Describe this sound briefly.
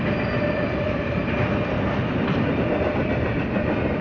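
Double-stack intermodal container cars of a BNSF freight train rolling steadily past, wheels clicking over the rail joints with a continuous rumble and clatter.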